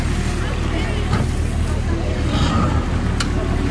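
Boat engine idling with a steady low hum, with voices in the background and two sharp clicks, one about one and a half seconds in and one about three and a half seconds in.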